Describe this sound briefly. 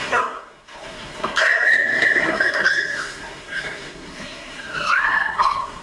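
Young puppies whining and yelping: a string of short, high-pitched cries, some sliding down and back up in pitch.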